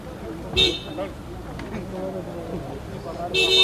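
Car horn honking twice over people's voices: a short toot about a second in, then a longer, louder one near the end.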